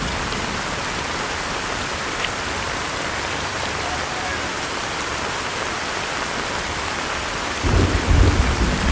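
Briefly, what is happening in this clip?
Heavy rain falling steadily.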